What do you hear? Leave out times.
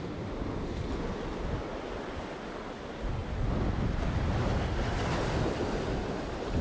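Sea waves breaking and washing among the concrete tetrapod blocks of a breakwater, swelling a few times as sets come in, with wind buffeting the microphone in low rumbling gusts.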